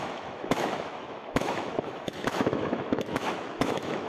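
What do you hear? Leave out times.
Fireworks going off in a continuous barrage.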